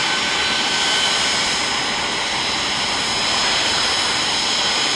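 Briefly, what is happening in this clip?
A C-17 Globemaster III's four turbofan engines whine steadily on landing and taxiing.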